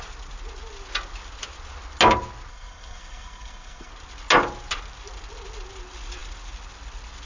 Utena, Lithuania, water drops on windowsill
Melting water drops on windowsill